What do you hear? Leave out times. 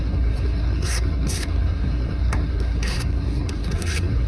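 Steel mason's trowel scraping and tapping on mortar and concrete blocks in short, irregular strokes.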